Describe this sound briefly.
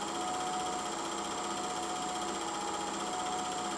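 Steady mechanical whirr and hum of a film projector running, with a faint low pulsing and a high thin tone above it.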